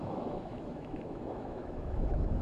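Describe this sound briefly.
Wind buffeting the microphone over the steady wash of surf on the beach.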